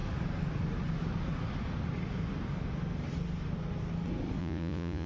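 Steady low rumble of road traffic, with engine hum and no distinct single events.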